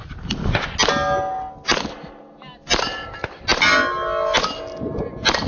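Semi-automatic pistol firing six shots at steel target plates, about one a second, most followed by the ringing clang of struck steel.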